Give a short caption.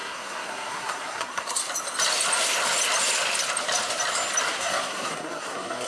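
Melbourne Z3-class tram rolling slowly across a tram-rail square crossing, its steel wheels rumbling and clicking over the crossing rails.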